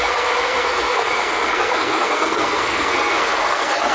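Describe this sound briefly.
A 19-inch ratchet kite-line reel spinning freely after a hard hand spin, its ratchet rattling so fast that it blurs into a steady mechanical whirring buzz.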